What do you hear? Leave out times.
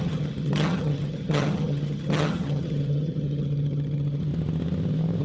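Yamaha XSR700's 689 cc parallel-twin engine run hard on a dyno, revving up and down.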